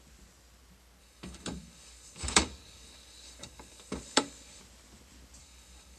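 A handful of short sharp clicks and knocks, the loudest about two and a half seconds in and a quick pair just past four seconds, over a low steady hum.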